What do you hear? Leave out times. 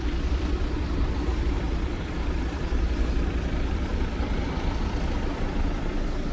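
Street traffic: motor vehicles running close by, a steady low rumble.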